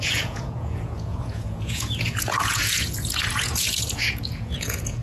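Water splashed by hand over a wet baby monkey, running and dripping off onto a wooden bench and concrete in irregular splashes from about two seconds in. A short rising squeak about halfway through.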